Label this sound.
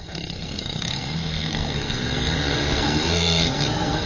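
dirt bike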